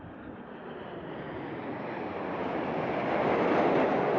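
Formation of four BAE Hawk jet trainers flying past, the rushing noise of their Adour turbofan engines swelling steadily to its loudest about three and a half seconds in.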